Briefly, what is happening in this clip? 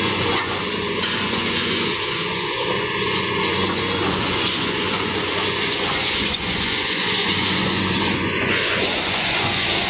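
Caterpillar 320B hydraulic excavator's diesel engine running steadily under load as it tears at a concrete building, with a few knocks and crunches from breaking concrete and steel.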